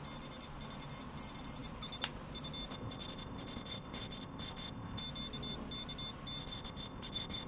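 Piezo buzzer on a home-built Arduino Morse code keyer sounding Morse characters at a raised speed. A high-pitched beep is keyed on and off in quick dots and dashes, with short pauses between characters.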